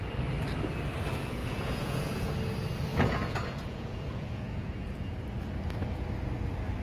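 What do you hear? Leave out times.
Street traffic rumble on wet roads.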